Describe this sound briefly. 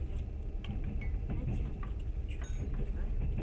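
Steady low rumble of a passenger train running along the track, heard from inside the carriage, with voices talking now and then.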